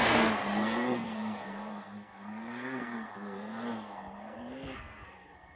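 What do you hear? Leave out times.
BMW M3 (G80) twin-turbo inline-six drifting past on a snowy road, its revs rising and falling again and again as the throttle is worked.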